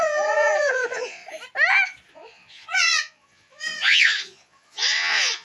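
Young goat kid bleating repeatedly: about five high calls, the first long and drawn out, the rest shorter and coming roughly once a second, some with a quaver.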